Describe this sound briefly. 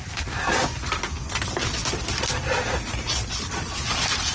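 Soft, irregular scrapes and clicks of a utensil stirring food in a large frying pan, with faint rustling as a paper packet is poured from.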